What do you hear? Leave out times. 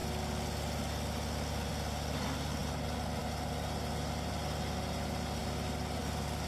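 Case 1845C skid steer loader's diesel engine idling steadily.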